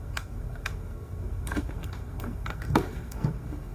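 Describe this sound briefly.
Irregular clicks and taps from a computer keyboard and mouse, about a dozen.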